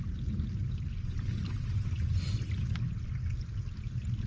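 Spring water running steadily out of a metal pipe and splashing onto the rocks below.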